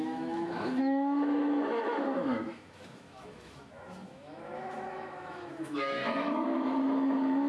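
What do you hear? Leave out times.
A cow mooing: two long, loud calls.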